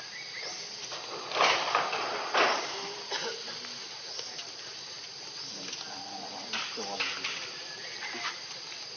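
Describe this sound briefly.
Constant high insect drone in several steady tones, with scattered short voices and sharp clicks over it.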